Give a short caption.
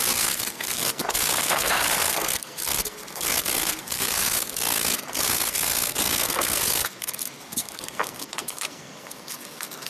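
Hand sanding of a painted cast-iron bench end with sandpaper, rubbing down flaky old paint.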